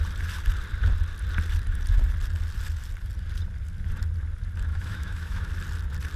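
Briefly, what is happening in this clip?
Wind rushing over an arm-held camera's microphone during a fast descent through deep powder snow, with a steady hiss of the snow under the rider.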